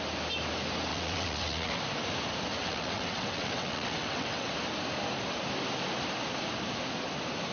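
Steady rushing of a river in flood, fast brown water churning along a bridge's side. A low hum runs under it for about the first two seconds.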